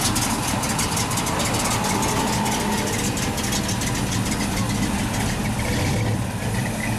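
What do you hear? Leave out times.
Engines of classic American cars idling and rolling past one after another at walking pace, a steady low engine note with light throttle, with crowd chatter behind.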